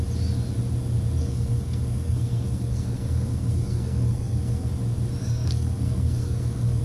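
A steady low rumble, with faint clicks and a few brief high squeaks as plastic dolls are handled and moved about.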